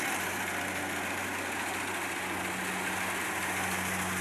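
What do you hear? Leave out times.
Kubota DC-70 rice combine harvester running steadily as it cuts and threshes rice, its diesel engine hum mixed with dense machinery noise.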